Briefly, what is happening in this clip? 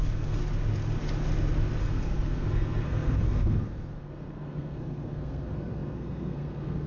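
Vehicle driving slowly along a rough dirt trail: a steady low rumble of the running vehicle, with scattered clicks and knocks.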